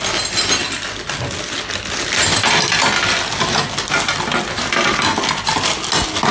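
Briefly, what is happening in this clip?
Metal TV antenna parts, aluminium rods and small fittings, being handled on a glass tabletop: steady rattling and rustling with sharper clinks.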